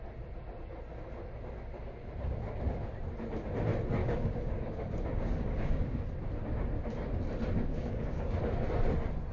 北投 復興崗, Taipei City - Take the MRT